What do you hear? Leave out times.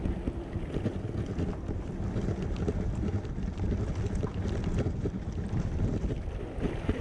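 Wind rushing over the microphone and a steady rumble full of small knocks and rattles from a wheelchair with an Attitude electric handbike attachment riding over bumpy grass.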